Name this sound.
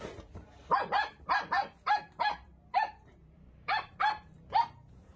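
dog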